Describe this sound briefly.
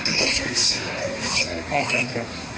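Lorikeet giving short, squeaky high-pitched chirps.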